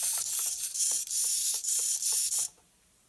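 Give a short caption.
Small RC helicopter servos, including a newly fitted metal-gear servo, whirring and clicking in quick repeated bursts as the transmitter sticks drive the swashplate.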